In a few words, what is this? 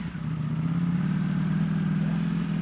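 motorcycle engine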